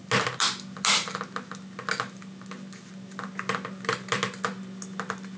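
Sharp clicks and taps of small plastic and metal parts as fingers press a smartphone's inner back plate down over the motherboard and connectors. The loudest clicks come close together about half a second to a second in, followed by lighter scattered ticks.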